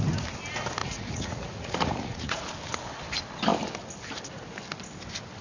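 Irregular footsteps and sharp clicks on pavement from a walk with two small dogs, with a louder tap about two-thirds of the way through.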